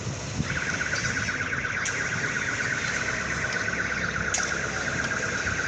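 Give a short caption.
Street work with steady background noise and a few sharp knocks of hand tools on concrete curb pieces.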